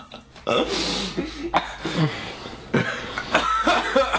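A man coughing and making rough, strained throat noises, a reaction to a mouthful of extremely sour malic-acid smoothie. The noises start about a second in and come in several rough fits.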